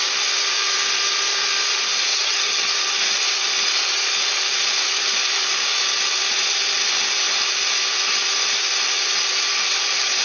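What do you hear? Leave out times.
Electric hand mixer running steadily, its twin beaters whipping instant coffee, sugar and hot water into dalgona foam in a glass bowl.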